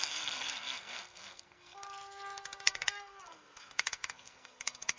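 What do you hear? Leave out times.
Hammer striking the steel tang of an antique drawknife on a steel anvil.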